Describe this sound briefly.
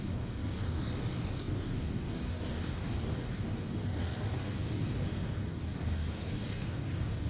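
CSX intermodal freight train's double-stack well cars rolling past close by: a steady, loud rumble of steel wheels on the rails.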